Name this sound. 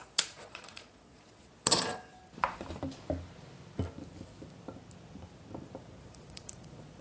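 nuts in bowl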